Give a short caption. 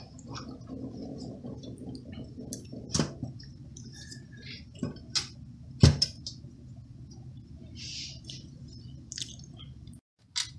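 Light metallic clinks, taps and knocks as engine parts and fasteners are handled while the Ferrari 360's intake plenum is refitted.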